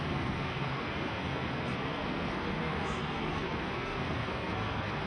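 Shallow river rushing over gravel and stones in riffles: a loud, steady rush of water.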